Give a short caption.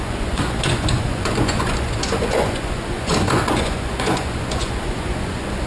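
Irregular light clicks and knocks of hand tools and parts being handled, a dozen or so spread out.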